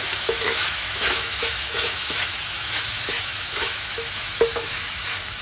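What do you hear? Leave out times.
Lamb strips and sliced red onion sizzling on a ribbed grill plate.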